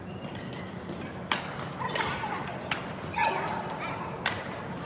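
Badminton rally: several sharp pops of rackets striking a shuttlecock, roughly a second apart, starting about one and a half seconds in.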